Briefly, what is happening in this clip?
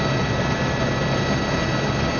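Helicopter in steady flight, heard from on board: a constant loud rotor and engine drone with a steady high whine above it.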